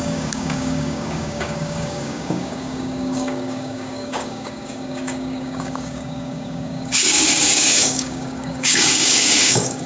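Chrome two-handle bathroom sink faucet turned on twice, water rushing into the basin for about a second each time, over a steady low hum.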